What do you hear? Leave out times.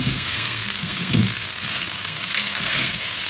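Fried rice being stir-fried in a wok.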